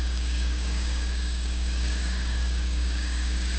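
Steady low electrical hum with faint hiss, unchanging throughout. No hammer blows are heard.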